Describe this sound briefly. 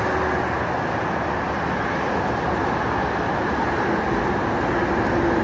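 Steady noise of heavy road traffic on a multi-lane highway.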